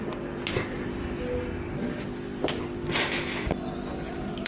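A few short, sharp clicks and a brief rustle from a purple marker being handled in the fingers, over a steady faint hum.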